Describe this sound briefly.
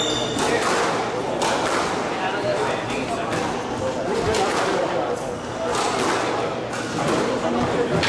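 A squash rally: the ball repeatedly smacked by rackets and hitting the court walls in a string of sharp thuds.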